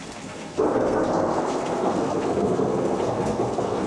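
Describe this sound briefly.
Thunderstorm: steady rain falling, with thunder.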